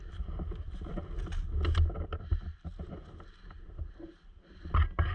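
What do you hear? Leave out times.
Footsteps hurrying through dry fallen leaves, an irregular rustling and crunching with many small cracks, over a heavy low rumble of the body-worn camera being jostled.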